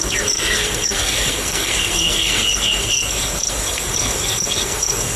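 Outdoor field ambience: an insect chirping in a steady high pulse, about three pulses a second, while a bird repeats short falling whistles with a brief trill in the middle. The sound cuts off abruptly near the end.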